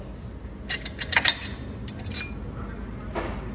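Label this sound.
engine parts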